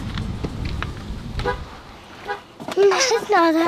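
Low outdoor rumble with a few light knocks as a small child climbs into a car, then about three seconds in a child's high-pitched, drawn-out voice with a wavering pitch.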